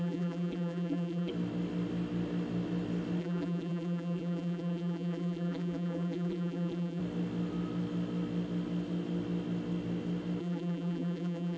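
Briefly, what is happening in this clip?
Steady low hum with a fast, even pulse, like a fan or motor-driven appliance running; no distinct sound of the hand press is heard above it.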